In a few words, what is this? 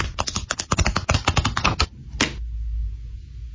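scissors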